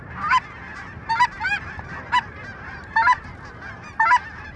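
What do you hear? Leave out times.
A large flock of geese calling overhead: many short honks overlapping.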